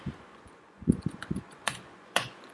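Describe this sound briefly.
Typing on a computer keyboard.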